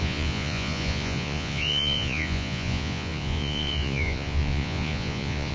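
Steady low rushing noise of a muddy landslide flow pouring down the valley, mixed with wind on the microphone. Two short whistles rise and fall, about one and a half and three and a half seconds in.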